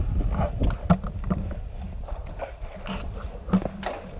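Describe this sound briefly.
Footsteps and movement noise crunching through snow, picked up close on a head-mounted camera, with scattered knocks.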